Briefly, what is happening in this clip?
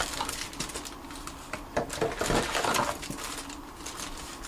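Cardboard hobby box being opened and its foil-wrapped card packs handled: faint rustling, scraping and small clicks.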